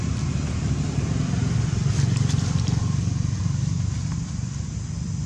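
A steady low rumble, with a few faint crackles of dry leaves about two and a half seconds in.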